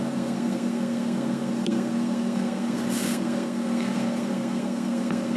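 Low steady electrical hum, with one sharp tap of a stylus on a tablet screen about one and a half seconds in and a few faint ticks later.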